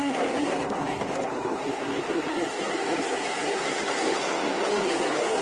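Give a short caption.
Seibu Railway L-train electric commuter train pulling out of the station past the platform: its traction motors whine in two tones that climb steadily in pitch as it accelerates, over the dense running noise of the passing cars.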